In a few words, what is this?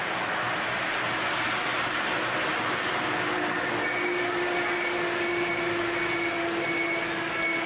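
vehicle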